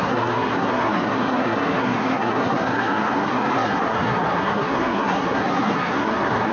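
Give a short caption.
Steady drone of heavy engines over a constant rushing hum.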